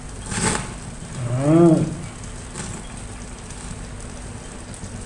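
Meat sizzling on a wire grill over a gas burner, a faint steady hiss. About one and a half seconds in, a short pitched call or hum rises and falls in pitch, after a brief rush of noise just before it.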